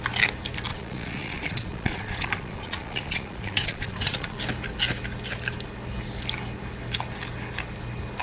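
A Jack Russell terrier crunching and chewing dry kibble and sliced celery from his bowl: an irregular run of short, sharp crunches, several a second.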